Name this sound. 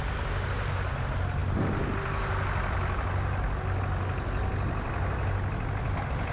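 tractor engine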